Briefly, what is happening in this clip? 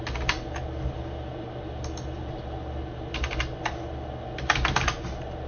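Computer keyboard being typed on in several short bursts of keystrokes with pauses between them, as a password is entered, over a steady low hum.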